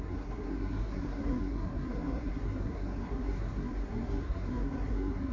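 Steady low drone of ship's machinery, with a thin, constant high hum above it.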